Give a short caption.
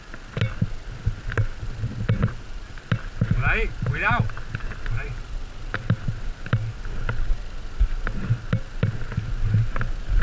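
Snowboard riding through snow: a steady rumble and hiss of the board sliding and carving, with wind on the camera's microphone and many sharp knocks from the board and camera mount.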